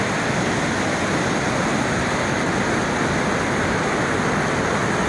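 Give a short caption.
Waterfall water rushing and churning over a wide granite ledge in a steady, loud roar.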